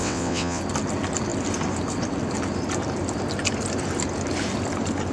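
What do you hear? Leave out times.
Stray dog eating wet rice and broth from a tray: a steady run of wet lapping and smacking made up of many small clicks.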